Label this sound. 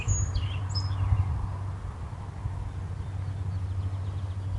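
bird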